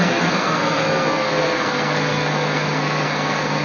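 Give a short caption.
Engine of the crane lifting a sailboat, running steadily.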